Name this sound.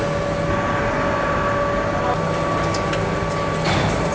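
factory machinery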